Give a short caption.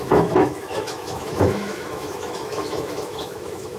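A few scattered light knocks and clinks, five in all, over a steady low hum of household background noise.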